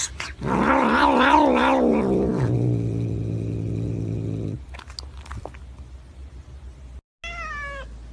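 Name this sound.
cat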